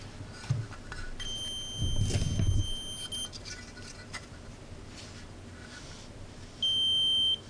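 Buzzer of a DIY metal detector kit beeping a steady high tone, its signal that the printed search coil senses metal: a brief blip at the start, a longer, quieter beep of about two seconds, and a short loud beep near the end. Soft knocks from the board being handled come with the long beep.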